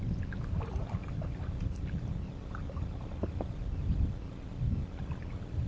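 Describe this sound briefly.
Kayak paddle dipping into calm river water, with small splashes, trickles and drips running off the blades, over a low rumble.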